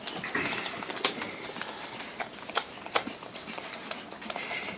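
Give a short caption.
A dog licking and smacking its mouth on peanut butter stuck to its tongue and palate, with irregular clicking smacks throughout.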